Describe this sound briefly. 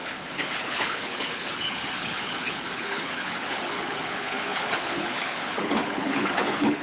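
Freight wagons rolling through the marshalling yard's points, steel wheels squealing in short high-pitched notes, with clicks and clanks over the rail joints.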